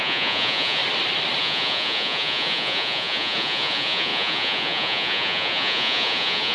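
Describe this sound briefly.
Very heavy rain pouring down.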